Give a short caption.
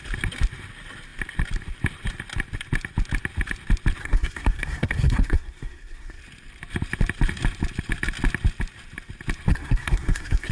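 Mountain bike descending a rough dirt trail at speed: a constant clatter and rattle from the bike and chain jolting over bumps, with wind rushing over the microphone.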